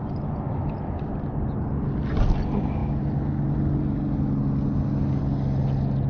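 A motorboat engine drones steadily with an even low hum, coming in about two and a half seconds in. It follows a brief rush of noise.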